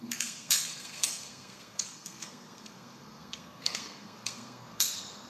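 Metal carabiners and a rescue pulley clinking and clicking against each other as rope-rescue rigging hardware is handled: about half a dozen sharp, separate metal clinks spread over several seconds.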